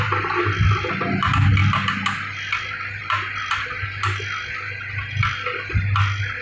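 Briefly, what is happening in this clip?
Refrigerator's mechanical defrost timer being wound by hand at its shaft.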